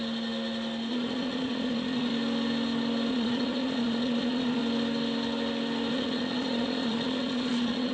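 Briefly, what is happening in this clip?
Woodworking machinery running steadily, a constant motor hum with a higher steady whine above it.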